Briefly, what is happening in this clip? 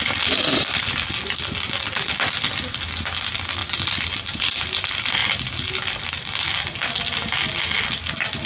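An egg frying in hot oil on a flat iron griddle.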